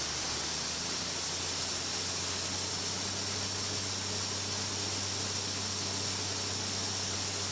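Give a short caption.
A modern combine's engine running steadily.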